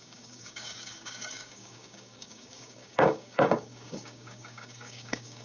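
Mustard seeds going into hot oil in a nonstick saucepan: a brief sizzling hiss about half a second in. Two sharp knocks on the pan come about halfway through, and a couple of faint ticks follow.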